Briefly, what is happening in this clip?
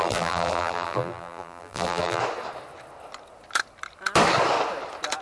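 Gunshots on an outdoor firing range.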